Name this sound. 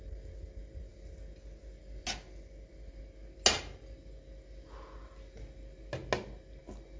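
knocks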